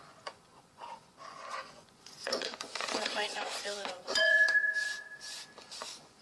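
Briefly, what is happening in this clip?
Metal spoons clinking and scraping against a dish while ground cinnamon is spooned out.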